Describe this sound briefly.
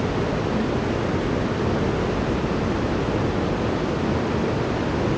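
Steady rush of flowing river water, an even hiss-like noise that holds level throughout.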